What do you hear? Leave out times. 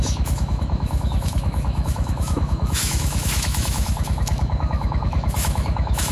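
An engine running steadily with a rapid, even pulse, joined by a few short bursts of hiss.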